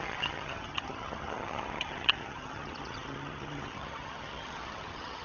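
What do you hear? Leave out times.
Outdoor background noise: a steady hiss and low rumble, with a few faint sharp clicks.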